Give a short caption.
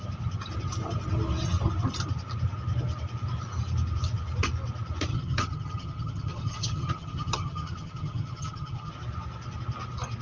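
Spoon and fork clicking and scraping against a plate while eating, with chewing, over a steady low hum that is the loudest sound.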